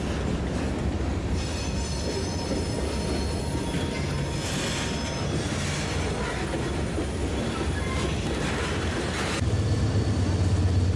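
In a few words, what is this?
freight train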